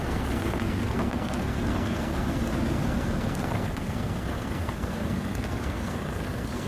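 Heavy rain falling on and around an open game-drive vehicle, with scattered sharp drops striking close by, over the low steady running of the vehicle's engine.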